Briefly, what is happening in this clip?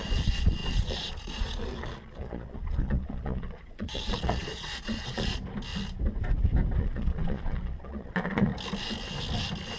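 Fishing reel under load from a big hooked fish.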